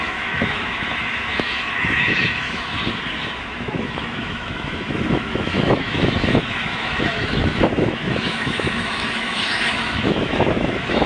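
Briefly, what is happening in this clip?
BR Standard Class 8 Pacific No. 71000 Duke of Gloucester, a three-cylinder steam locomotive, moving slowly tender-first over a steady hiss of steam.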